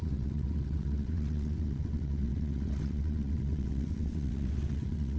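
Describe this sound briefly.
ATV engine running steadily at low speed, a dense low rumble, with a few faint brief swishes over it.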